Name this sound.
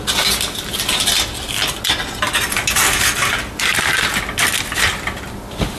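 aluminium foil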